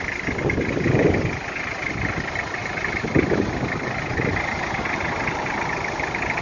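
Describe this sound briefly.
Toyota Townace's 2-liter diesel engine idling steadily.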